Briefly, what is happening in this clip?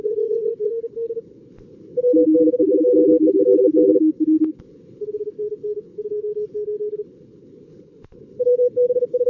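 Simulated Morse code (CW) contest traffic from SkookumLogger's practice mode: fast keyed tones at several pitches, about 300 to 500 Hz, in bursts with short gaps, sometimes two or three stations sending at once. Under them runs a steady hiss of simulated band noise, narrowly filtered.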